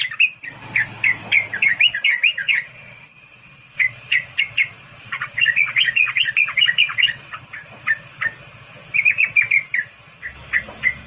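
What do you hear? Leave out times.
Female yellow-vented bulbul (trucukan) calling in breeding condition.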